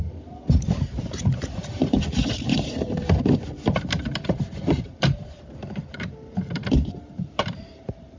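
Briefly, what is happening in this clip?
Irregular knocks, clunks and clicks of things being handled and set down close to the microphone.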